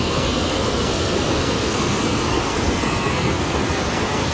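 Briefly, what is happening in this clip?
Waterfall plunging into a narrow rock gorge.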